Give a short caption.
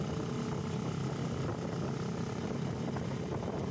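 Motorcycle engines running steadily on the road.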